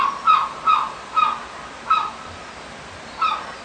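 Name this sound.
pen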